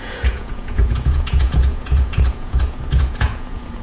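A computer keyboard's keys pressed in a quick run of about a dozen clicks, each with a low thud, stopping about half a second before the end.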